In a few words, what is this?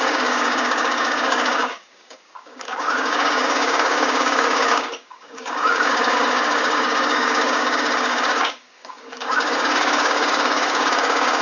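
sewing machine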